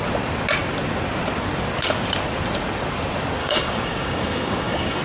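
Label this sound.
snaps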